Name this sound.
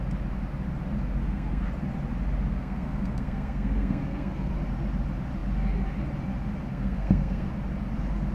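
background hum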